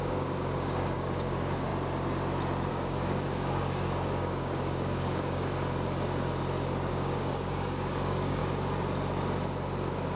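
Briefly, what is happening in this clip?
Hydrostatic riding lawn mower's engine running steadily as the mower drives along, the hydrostatic transmission loud because it is still cold. No squeal from the new motion drive belt, which is not slipping.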